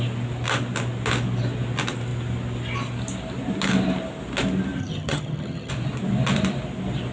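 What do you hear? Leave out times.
Close-miked crunching of uncooked white rice grains being chewed.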